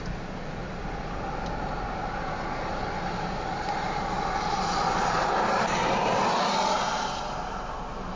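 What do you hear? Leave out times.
Highway traffic passing close by.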